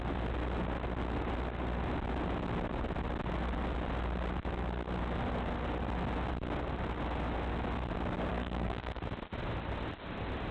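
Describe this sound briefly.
Electric motor and propeller of an FPV model aircraft running at steady cruise throttle, picked up by the onboard microphone along with the rush of wind.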